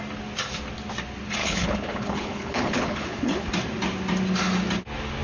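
A window being opened by hand: a string of knocks, clicks and scrapes from the frame and its latch, over a steady low hum.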